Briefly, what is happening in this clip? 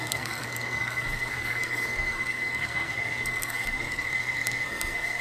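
KitchenAid stand mixer running its meat grinder attachment, grinding wild boar meat for sausage: a steady motor and gear whine with a high tone held throughout.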